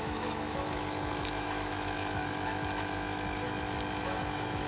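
Philips Senseo coffee pod machine brewing, its pump humming steadily as coffee streams into the mug.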